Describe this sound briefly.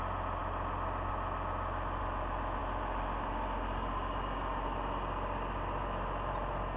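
Large farm tractor's diesel engine running steadily at low revs while it slowly tows a planter.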